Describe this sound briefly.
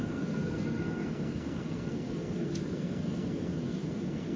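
Cabin noise inside a Boeing 737-700 taxiing on its CFM56 jet engines.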